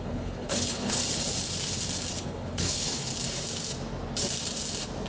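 Stick-welding arc from a 2.5 mm electrode at about 110 A, crackling and hissing in three short bursts of one to two seconds each as tack welds are struck on a steel pipe-to-elbow joint.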